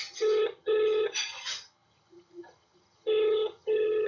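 Telephone ringing in the British double-ring pattern: two short rings close together, then after about two seconds' gap another pair of rings. A call is waiting to be answered.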